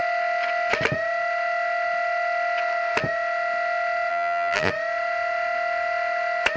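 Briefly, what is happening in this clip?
The 3D-printed Lepus Mk1 full-auto Nerf blaster's flywheel motors spin up to a loud, steady high whine.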